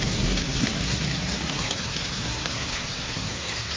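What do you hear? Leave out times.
Rain pouring down, a steady hiss with a low rumble underneath, slowly fading away.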